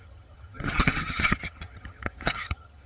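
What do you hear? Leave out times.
Handling noise from a wearable action camera being adjusted.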